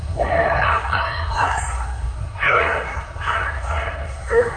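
A pack of petits bassets griffons vendéens giving tongue while running a rabbit: several hound voices baying over one another in repeated bursts, the cry of the pack on the scent.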